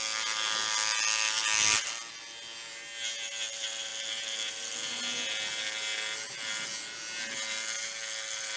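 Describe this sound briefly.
Steel motorcycle brake disc being worked with a tool, a steady rubbing sound broken by edits.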